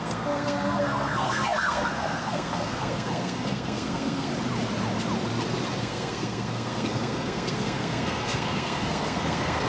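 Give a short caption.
City street traffic noise.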